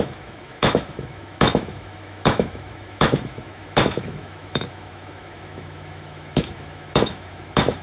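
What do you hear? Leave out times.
Hand hammer striking red-hot coil-spring steel on a round steel anvil block.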